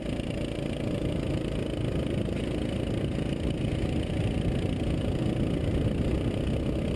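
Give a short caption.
Go-kart engine running hard, heard from a camera mounted on the kart.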